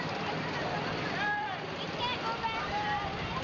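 Indistinct voices talking briefly over a steady rushing background noise.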